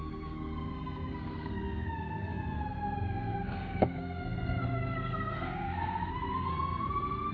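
Emergency-vehicle siren on a slow wail: its pitch falls steadily for about six seconds, then climbs again near the end. A single sharp click sounds a little past the middle.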